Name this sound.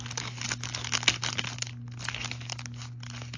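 plastic sleeve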